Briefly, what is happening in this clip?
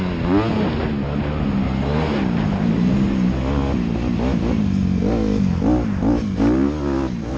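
Honda CRF250R's four-stroke single-cylinder engine under race riding, revving up and falling back over and over as the throttle opens and closes.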